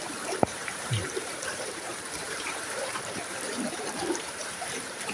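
Muddy floodwater rushing and churning over a dirt track, a steady rush of flowing water.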